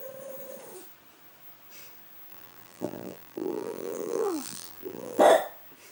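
French bulldog making strange vocal noises: a held whine for about a second, then after a pause a run of short whining and grumbling sounds, one sliding down in pitch, with one short loud bark about five seconds in.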